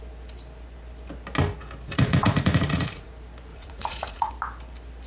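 African grey parrot making clicking sounds: one sharp click, then a rapid run of clicks and taps lasting about a second, then a few scattered clicks and a brief squeak near the end.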